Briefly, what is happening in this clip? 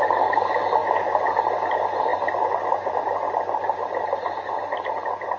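Steady bubbling water noise from a fish tank.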